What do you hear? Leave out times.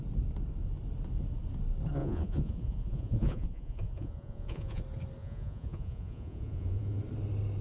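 Ford F-350's 6.7-litre Power Stroke turbodiesel V8 running as the truck drives through snow, a steady low rumble with scattered knocks and clunks.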